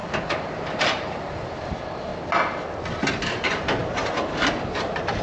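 Small clicks and knocks of a car part being handled and test-fitted by hand in an engine bay, with one sharper knock about two and a half seconds in and a quicker run of light clicks after it.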